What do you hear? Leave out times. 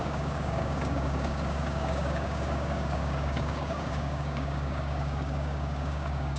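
Heavy diesel engines of crawler bulldozers running under load in a steady, low drone.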